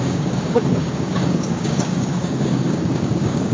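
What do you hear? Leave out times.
Steady rumble of an outrigger fishing banca under way at sea, with wind buffeting the microphone and water rushing past the hull and outrigger floats.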